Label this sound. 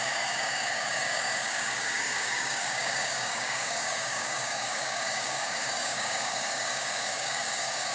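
electric duster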